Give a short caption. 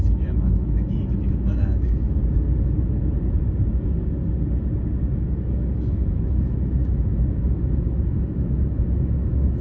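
Car cabin noise while driving on a city street: a steady low rumble of engine and tyres on the road, heard from inside the car.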